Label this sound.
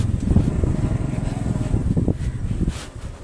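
motorcycle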